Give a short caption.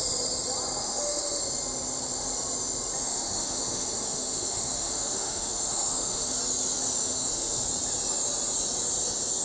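LNER Azuma passenger train running past the platform: a steady rolling noise with a high hiss over it.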